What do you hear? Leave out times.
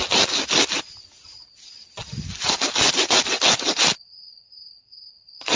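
Fresh green grass rustling and snapping in loud bursts as it is pulled up and handled, over a faint steady high whine.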